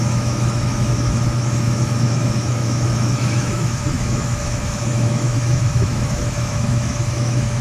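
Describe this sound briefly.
A steady low machine drone, with a faint steady whine above it.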